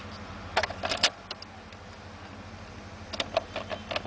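Two bursts of light clicking and rattling, about a second in and near the end, as the car's instrument-cluster buttons are pressed to step through the display, over a steady low hum inside the car.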